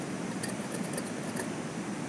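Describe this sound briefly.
Eating utensils clinking against dishes.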